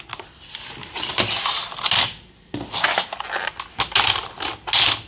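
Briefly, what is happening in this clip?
Logitech K400r wireless keyboard being handled: plastic keys and case clattering and scraping as it is picked up and turned over.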